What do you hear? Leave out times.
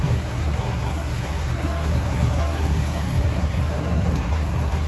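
Steady rain falling, an even hiss with a steady low rumble underneath.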